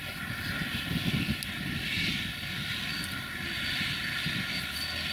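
Cars driving past close by, a low engine and tyre rumble that swells to its loudest about a second in, then eases.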